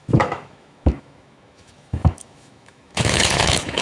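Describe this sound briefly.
A deck of tarot cards being shuffled by hand.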